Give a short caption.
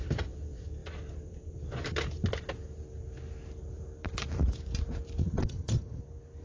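Low rumble inside a car's cabin with the car stopped and the engine idling, broken by a few sharp clicks and knocks.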